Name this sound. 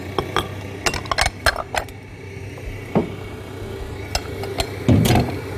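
kitchen utensils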